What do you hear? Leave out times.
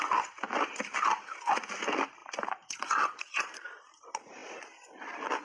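Close-miked crunching and chewing of big bites of matcha-powdered shaved ice, a dense run of sharp crackles, with a metal spoon scraping and scooping through the ice in the bowl.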